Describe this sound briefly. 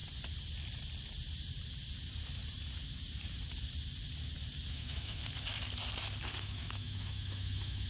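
A steady high-pitched insect drone.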